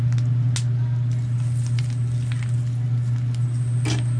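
A steady low hum, one even tone with a fainter overtone, that cuts in and out abruptly, with a few light clicks over it.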